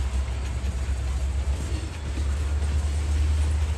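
Freight train of tank cars, hoppers and gondolas rolling past on steel rails: a steady, heavy rumble of wheels on track that grows a little louder toward the end.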